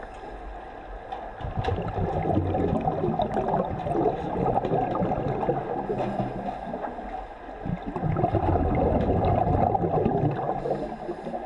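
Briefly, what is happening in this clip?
Scuba divers' regulators heard underwater.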